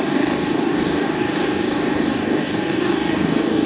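A steady, low, fast-pulsing drone of an engine running, unchanging throughout.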